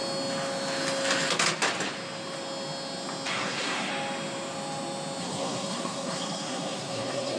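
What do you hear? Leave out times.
Catalytic converter shearing machine running with a steady motor hum as a converter is fed through its rollers and the steel shell is sliced open.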